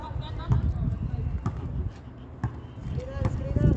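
Basketball bouncing on a concrete court: a few sharp bounces about a second apart, with players shouting.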